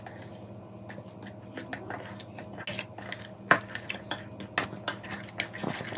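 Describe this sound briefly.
A metal spoon stirring a thick, wet spice paste in a ceramic bowl, with irregular clinks and scrapes against the bowl.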